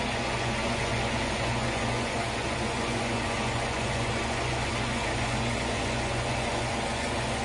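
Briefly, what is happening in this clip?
Band sawmill running, its band blade cutting lengthwise through a large squared timber with a steady mechanical drone and hiss.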